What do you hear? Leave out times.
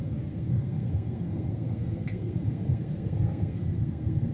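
Jet airliner cabin noise during the climb after take-off: a steady low engine and airflow roar, with a few faint clicks.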